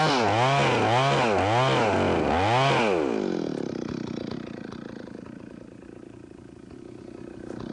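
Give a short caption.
Two-stroke chainsaw cutting into the trunk of a large pine on a felling back cut. The engine runs at high revs with its pitch sweeping down and back up as the chain loads in the wood.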